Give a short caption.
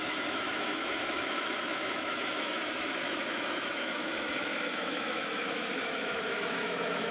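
Turbine-powered scale model Lama helicopter in flight: its small gas turbine gives a steady high-pitched whine over a loud rushing noise. The sound slowly swells and wavers as the helicopter moves about overhead.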